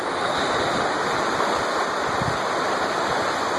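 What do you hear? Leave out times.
Fast-flowing river rushing steadily past, running high.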